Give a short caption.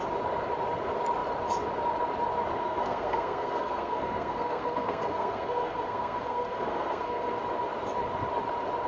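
RadMini Step-Thru electric fat-tyre bike cruising at about 22 mph: steady rolling road and wind noise with a constant high whine.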